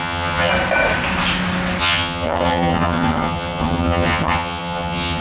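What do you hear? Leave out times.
A spoon scraping and knocking against a stainless steel mixing bowl as potato egg salad is scooped and tipped into a glass bowl, with a few sharp clinks and knocks.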